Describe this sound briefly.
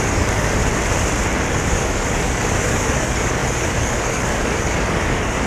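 Wind rushing over the camera microphone and road noise on a moving motorcycle, with its engine running underneath.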